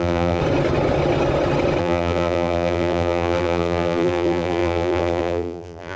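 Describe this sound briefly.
Brother LX3817 electric sewing machine running steadily, stitching through twill fabric.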